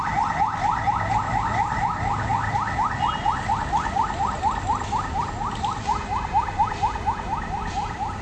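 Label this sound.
car alarm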